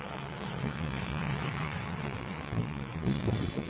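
Wind buffeting the microphone over general street noise, louder in irregular gusts near the end.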